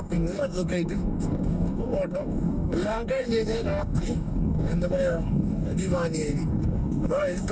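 A man talking over steady road and engine noise inside a moving car's cabin.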